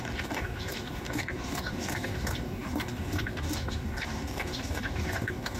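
A dog lapping a liquid meal of milk mixed with seaweed soup from a plastic bowl: rapid, irregular wet tongue clicks and slurps.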